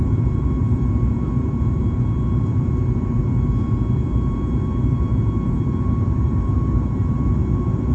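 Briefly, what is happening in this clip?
Steady cabin noise of a Boeing 737 MAX 9 with its CFM LEAP-1B jet engines running: a constant loud rush and low drone with several steady engine tones held through it.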